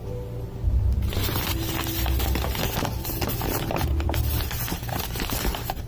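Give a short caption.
Paper instruction sheet crinkling and rustling as it is unwrapped and unfolded by hand.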